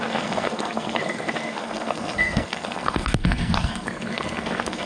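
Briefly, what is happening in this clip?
Thick, reduced spicy chicken stew bubbling and sizzling steadily in a wok on the heat.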